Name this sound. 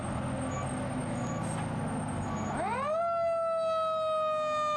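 siren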